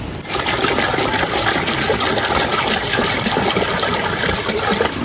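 Water poured from a plastic jerry can splashing into a large metal cooking pot as it fills. It starts about half a second in and stops shortly before the end.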